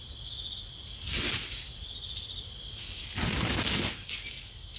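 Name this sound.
junglefowl wings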